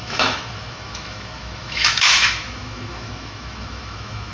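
A plastic toy revolver fires two shots: a softer one about half a second in, then a louder, sharper shot about two seconds in, each with a short tail.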